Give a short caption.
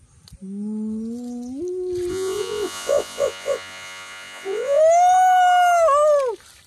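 A man's wordless vocalizing.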